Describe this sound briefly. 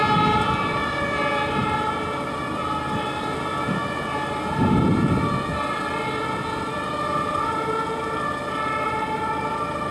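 Two-tone sirens of several fire engines on an emergency run, more than one sounding at once and out of step, each stepping back and forth between two pitches.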